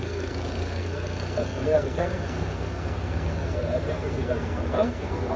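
A steady low mechanical drone with a fast, even pulse, an engine or motor running, with voices talking faintly in the background.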